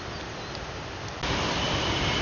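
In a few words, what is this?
ambient noise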